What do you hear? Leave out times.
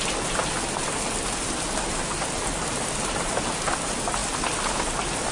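Steady rain pattering on window glass, a dense even hiss of drops with scattered sharp ticks all through.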